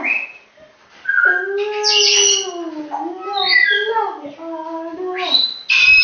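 Pet parrots chattering in a speech-like babble, mixed with whistled notes, pausing briefly about half a second in, then a loud screech about five and a half seconds in.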